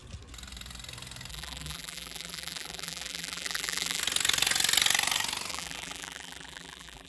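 Miniature railway locomotive and wagons rattling across a steel girder bridge, the fast clatter of wheels on rail growing louder as the train approaches, loudest about four and a half seconds in, then fading as it passes.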